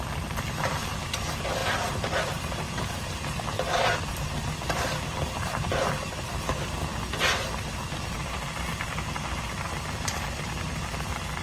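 Pollock stew boiling hard in a shallow pan: a steady hiss of bubbling broth with scattered sharper pops and splashes, the loudest a little over three and a half seconds in and just under seven and a half seconds in.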